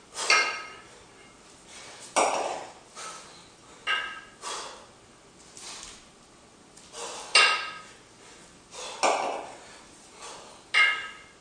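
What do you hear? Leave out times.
A pair of 20 kg kettlebells knocking together in long cycle.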